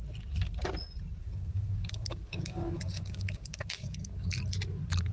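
A person chewing crunchy biscuit with the mouth closed, picked up close by the microphone: a quiet, irregular string of small crisp crunches and mouth clicks.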